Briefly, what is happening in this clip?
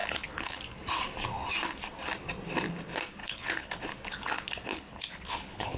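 Frozen fruit ice bar being bitten and chewed right at the microphone: a steady run of crisp crunches and crackles as frozen pieces break between the teeth, with chewing between bites.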